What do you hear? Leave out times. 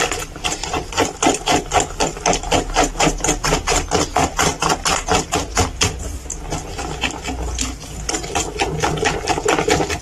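A green-coated wire balloon whisk beating an egg mixture by hand in a glass bowl.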